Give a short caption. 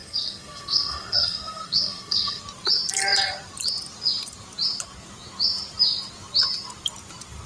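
A small bird chirping faintly, short high chirps in pairs.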